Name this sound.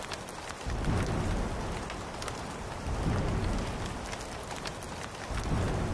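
thunderstorm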